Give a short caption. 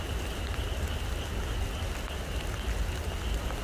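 Rain falling at night, with scattered drip ticks, over a steady high-pitched chorus of frogs. A low rumble runs underneath.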